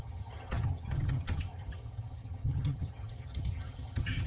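Computer keyboard being typed on: scattered keystrokes in short clusters with pauses between them.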